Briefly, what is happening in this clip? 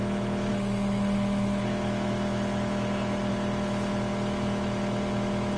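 John Deere 316GR skid steer's diesel engine running steadily close by, its sound swelling and easing a few times as the machine is worked.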